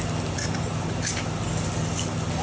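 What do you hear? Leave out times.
Light clicks and taps from handling a cast-metal brake caliper while its piston bore is wiped out with a rag: about five short, sharp clicks spread through, over a steady low hum.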